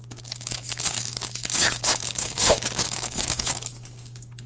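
Wrapper of an Upper Deck Artifacts hockey card pack being torn open and crinkled by hand: a dense crackling rustle lasting about three and a half seconds, stopping near the end.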